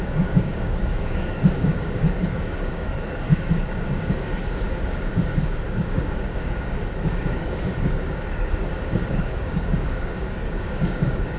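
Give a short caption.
A train running, heard from inside the carriage: a continuous low rumble with irregular thuds and jolts from the wheels and track, over a faint steady high whine.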